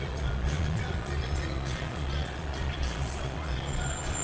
neoscenes: late night George Street